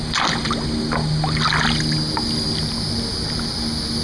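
Kayak paddle strokes in calm water: soft splashes and drips off the blade, with one sharper splash or knock about half a second in.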